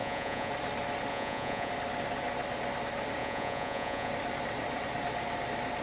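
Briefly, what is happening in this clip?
Band sawmill running steadily without cutting, a constant machine hum with a few steady tones.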